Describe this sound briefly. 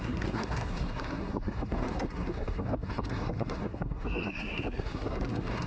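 Downhill mountain bike descending a dirt trail at speed: wind buffeting the mounted camera's microphone over the constant clatter and rattle of the bike and tyres on rough ground.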